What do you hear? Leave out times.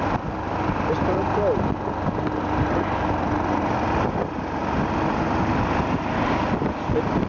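Motorcycle riding along a highway at a steady pace, its engine running under loud, steady wind rush on the mounted camera's microphone.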